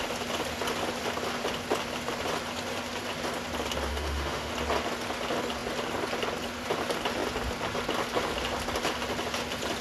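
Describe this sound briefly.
Steady rain falling and pattering, with a faint steady hum underneath.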